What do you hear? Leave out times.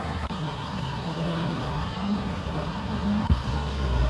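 Heavy diesel engines of a Shantui crawler bulldozer and dump trucks running under load.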